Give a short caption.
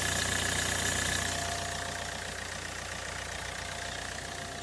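A 2008 Hyundai i30's diesel engine idling in the open engine bay.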